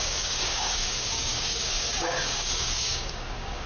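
Steady high hiss over a low hum, with a brief vocal sound about two seconds in; the hiss drops away suddenly about three seconds in.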